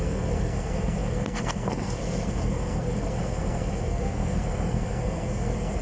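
Steady whir and hum of a mining PC's cooling fans running under a constant mining load, with a few faint clicks about one to one and a half seconds in.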